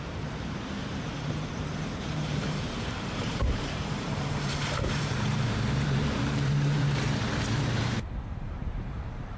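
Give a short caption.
A GMC SUV's engine running with steady wind on the microphone.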